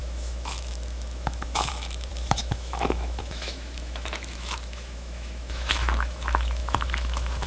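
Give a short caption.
Wire whisk stirring a cocoa glaze mixture in a glass measuring jug: quick clinks and scrapes of the wires against the glass over a low steady hum.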